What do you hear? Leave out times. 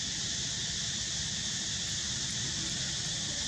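Steady, high-pitched drone of an insect chorus, unchanging throughout, over a low rumble.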